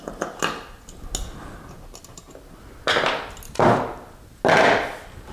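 A few light clicks of a screwdriver working in a hard drive, then the drive's metal casing knocked against the wooden bench top three times as it is turned over and handled, the last knock the loudest with a short scrape after it.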